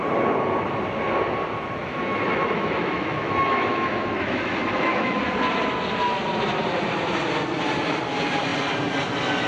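Boeing 777-300ER's two GE90-115B turbofan engines at climb power as the airliner passes overhead. A loud, steady jet roar with a fan whine that slides gradually down in pitch as the plane goes by and away.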